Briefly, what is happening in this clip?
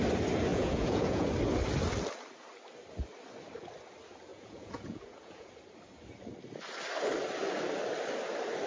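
Surf washing in against concrete wave-dissipating blocks in two long surges, with wind noise on the microphone. Quieter between the surges, with a few small knocks.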